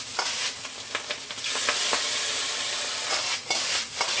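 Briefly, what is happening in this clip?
Fried rice sizzling hard in a hot wok as it is stir-fried and tossed, with many sharp clacks of the spatula against the pan.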